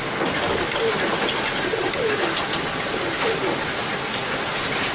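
Feral pigeon cooing faintly: several low coos, each falling in pitch. A few sharp taps sound near the end.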